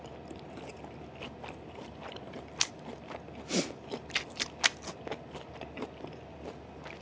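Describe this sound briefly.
Close-miked chewing.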